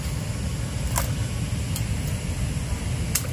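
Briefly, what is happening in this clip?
A steady low rumbling noise throughout.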